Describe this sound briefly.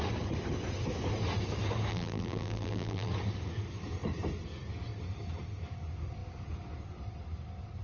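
Japanese level-crossing warning bell ringing as a steady tone while an E257-series limited-express electric train approaches and passes over the crossing.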